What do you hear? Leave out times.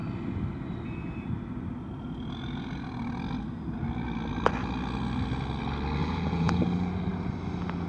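Diesel engines of a Komatsu D65 crawler dozer and articulated dump trucks working, a steady low drone.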